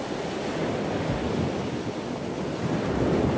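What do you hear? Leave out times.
Small waves washing on the shore and wind on the microphone.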